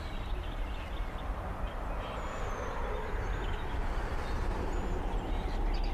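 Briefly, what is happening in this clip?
Outdoor ambience.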